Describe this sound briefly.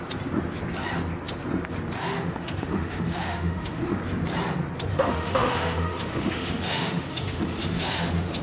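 Automatic hexagonal wire mesh netting machine running: a steady mechanical clatter full of rapid, irregular clicks and knocks from its wire-twisting mechanism.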